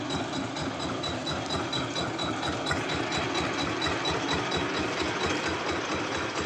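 Small boat engine idling with a steady, rapid, even beat.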